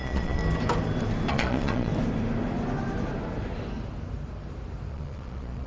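Elevator doors closing with a few sharp clicks about a half to one and a half seconds in, then the low steady hum of the elevator car, slowly fading.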